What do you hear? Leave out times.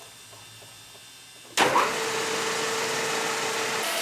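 Metal clinks and knocks from a chuck key tightening a pistol barrel into a metal lathe's three-jaw chuck.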